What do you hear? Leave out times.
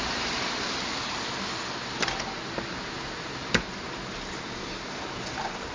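Scattered metal clinks and knocks from handling a hinged jig-head casting mould and its hooks beside a lead-melting pot.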